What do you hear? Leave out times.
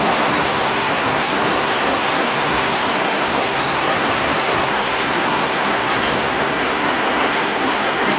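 River rapids: whitewater rushing over rocks, a loud, steady rush of water.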